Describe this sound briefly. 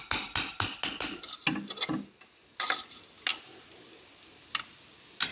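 Hammer tapping on a socket to drive an oil seal into a water pump housing.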